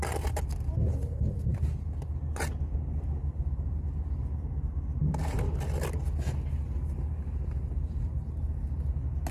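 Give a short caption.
Steel brick trowel scraping and slapping sand-and-cement mortar as it is picked up and spread on the wall.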